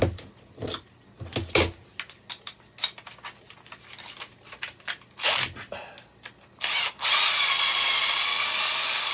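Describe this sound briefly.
Clicks and knocks of a cordless drill being handled as a 5 mm bit is fitted.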